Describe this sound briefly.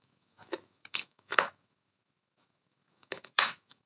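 Pieces of a baked terracotta clay cup being chewed.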